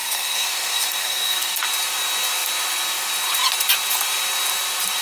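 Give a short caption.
Steady faint workshop hiss carrying a few thin high tones, broken by scattered small clicks and taps from handling masking tape and the guitar neck.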